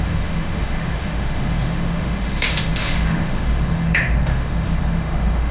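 Fingers working crumbly rava-besan ladoo mixture in a stainless steel bowl: two brief scrapes a little before the middle, then a sharp tap against the bowl about three and a half seconds in. A steady low hum runs underneath.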